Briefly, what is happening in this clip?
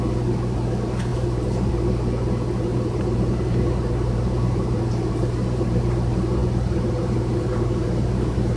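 Steady low mechanical hum of room background noise, with a few faint ticks.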